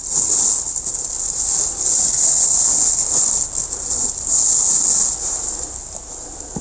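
Wet mud squelching on mud-caked Nike Air More Uptempo sneakers as the feet shift in the muck, coming in irregular swells. There is a sharp click near the end.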